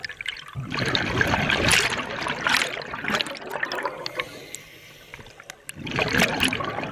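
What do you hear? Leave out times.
Scuba diver breathing through a regulator underwater.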